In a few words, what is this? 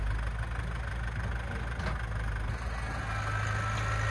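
truck engine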